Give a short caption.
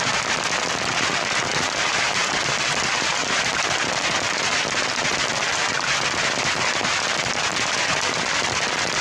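Steady rain falling on forest leaves: an even hiss with scattered ticks of single drops.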